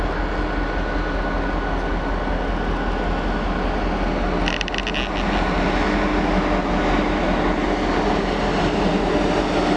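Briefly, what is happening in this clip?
SJ X2000 electric high-speed train running past, a steady rumble with a humming tone and a high whine.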